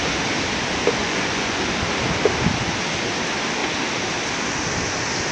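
Strong wind blowing steadily, an even rushing noise with no gusts standing out.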